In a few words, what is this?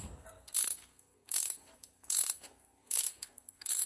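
ratchet wrench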